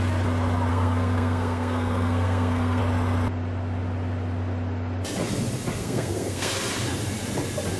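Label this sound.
locomotive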